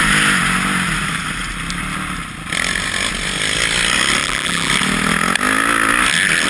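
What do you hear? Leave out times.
Dirt bike engine on a motocross track, revving up and down with the throttle through the turns and straights, with rushing noise on the bike-mounted microphone.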